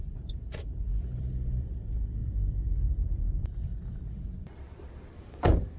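Low, steady rumble of a car cabin as the car rolls slowly through a car park. About four and a half seconds in it gives way to quieter open-air background, then a single loud thump near the end.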